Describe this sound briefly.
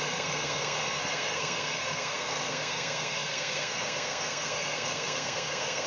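Twin-engine jet airliner's engines running close by, with a steady high whine.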